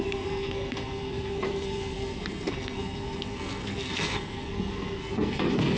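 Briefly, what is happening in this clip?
JCB 3DX backhoe loader's diesel engine running steadily under load as the backhoe digs, with a steady whine throughout. Several knocks and clanks from the bucket working the earth.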